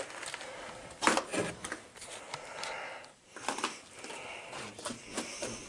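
Someone clambering up old wooden steps crusted with ice and snow: scattered knocks, scrapes and crunches of boots and knees on the boards and ice. The loudest knock comes about a second in.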